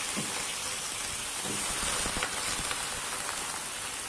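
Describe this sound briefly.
Hot oil sizzling steadily in a wok as freshly washed cabbage sprouts go into it on top of sautéed garlic paste.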